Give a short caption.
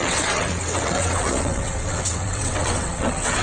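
Mini excavator engine running steadily while its bucket tears into a wood-framed roof.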